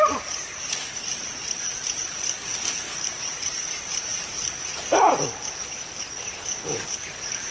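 Steady high-pitched insect chirring, with a short animal call right at the start and a louder single call about five seconds in that falls steeply in pitch.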